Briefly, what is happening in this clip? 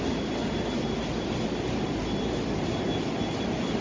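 Offset printing presses running: a steady, loud mechanical din with a fast, regular clicking and a thin, steady high whine.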